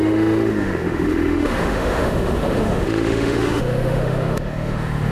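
Motorcycle engine running while riding, heard as a steady engine note that jumps in pitch abruptly several times, with one brief downward slide about three-quarters of a second in.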